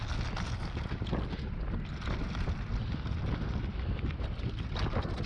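Mountain bike ridden fast over a loose gravel trail: heavy wind rumble on the microphone, with tyres crunching and many short rattling clicks from the stones and the bike.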